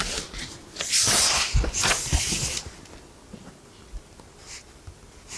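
Paper rustling for about three seconds as notebook pages are handled and turned, then faint pen scratching on paper.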